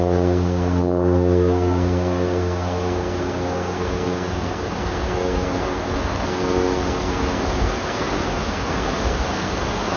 Soundscapes > Nature
Mildura - Plane Landing
Soundscape recording from outback Australia - Mildura. Plane in distance. wind, very quiet recording.
Mildura, wind